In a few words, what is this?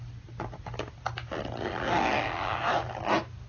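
zipper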